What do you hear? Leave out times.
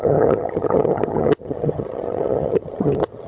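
Muffled water sloshing and gurgling as heard by a camera held underwater, with a low steady hum and many scattered clicks and knocks.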